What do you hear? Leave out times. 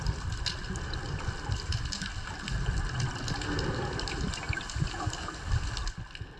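Muffled underwater sound heard through a camera housing: irregular gurgling and bubbling of scuba divers' exhaled air, with a low rumble of water movement and scattered small clicks.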